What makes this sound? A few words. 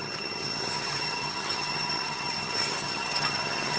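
traffic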